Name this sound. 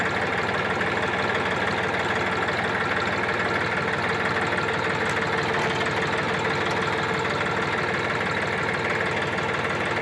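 tractor engine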